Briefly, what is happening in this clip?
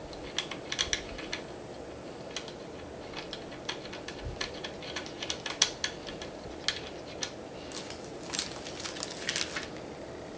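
Light, irregular clicks and taps of small screws, a hand tool and the wooden frame being handled while the handlebar of a wooden balance bike is screwed on.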